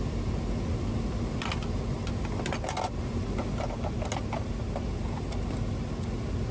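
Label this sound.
car interior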